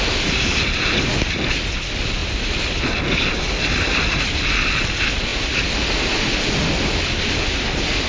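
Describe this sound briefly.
Loud, steady rush of freefall wind blasting over an action camera's microphone during a skydive, dipping in level a few times in the later part.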